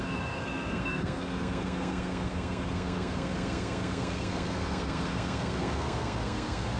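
Grade-crossing warning bell ringing, cutting off about half a second in as the gates lift. Then road vehicles' engines run as cars pull across the tracks, over steady traffic and wind noise.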